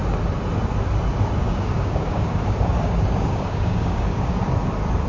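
E2 series Shinkansen running along an elevated track: a steady low rumble of the train with an even haze of noise over it.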